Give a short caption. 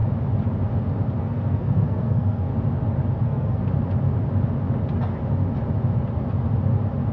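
Bombardier Innovia ART 200 light-metro train running on elevated track, heard from inside the car: a steady low rumble with the hum of its linear induction motor, which on this train set sounds distorted.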